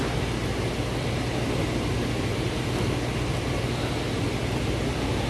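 A steady low hum of background machinery, with a thin stream of hot water from a gooseneck kettle trickling into the coffee bed of a V60 pour-over dripper.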